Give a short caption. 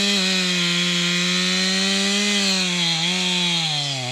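Two-stroke chainsaw running at full throttle while cutting wood, its pitch sagging as the chain bites.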